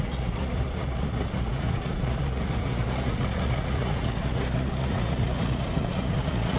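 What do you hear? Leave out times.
Steady low drone of idling diesel engines.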